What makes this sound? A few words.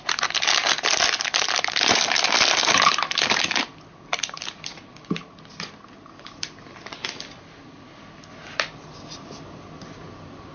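plastic bag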